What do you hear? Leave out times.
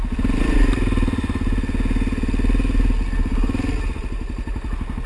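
Suzuki DR-Z dual-sport motorcycle's single-cylinder engine pulling in short bursts of throttle over rough ground.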